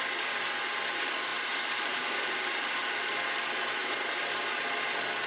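Mini lathe running steadily, its motor and gear train giving a steady whine over a hiss. A cutter is taking a light cut to widen a slot in a shell holder.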